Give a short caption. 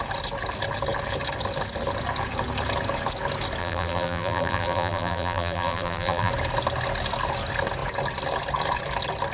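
Small tabletop waterfall fountain running: thin streams of water pouring from pot to pot, a steady trickling and splashing.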